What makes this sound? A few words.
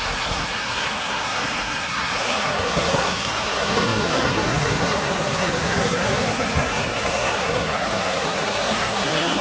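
rushing water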